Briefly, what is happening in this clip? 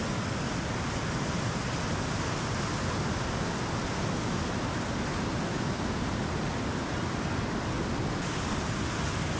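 Whitewater of a river rapid rushing steadily, heard across several cut-together shots.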